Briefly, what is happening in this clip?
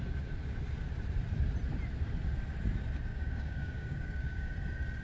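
Loaded freight wagons rolling past on steel rails: a steady, dense rumble of wheels and car bodies, with a thin high-pitched squeal held through it.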